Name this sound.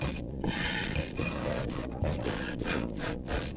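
chopsticks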